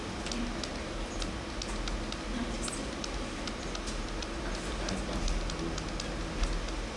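Stylus tapping and clicking on a tablet screen while handwriting, faint irregular ticks a few times a second over a low steady room hum.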